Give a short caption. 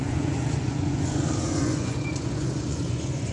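Steady low engine drone that holds an even level throughout.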